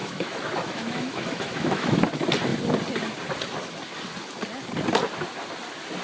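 Funchal wicker toboggan sliding downhill on its wooden runners, which scrape and rush steadily over the road surface, with a few sharp knocks as it bumps along.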